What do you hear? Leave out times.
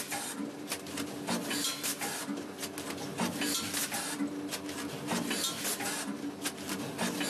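Rotary pouch packing machine running: a steady hum under continuous metallic clatter and clinking from its turntable and grippers.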